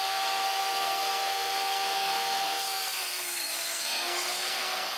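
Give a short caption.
Table saw running with a steady whine.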